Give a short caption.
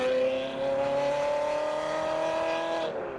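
Ferrari 360 Spider's flat-plane V8 accelerating away, its note climbing steadily in pitch.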